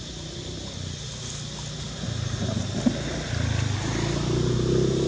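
A motor engine running steadily, growing louder about one and a half seconds in, with a single sharp knock just past the middle.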